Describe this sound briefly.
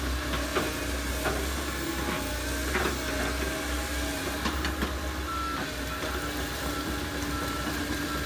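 Komatsu PC130 hydraulic excavator's diesel engine running steadily under load while it digs, with a steady hydraulic whine and occasional sharp knocks.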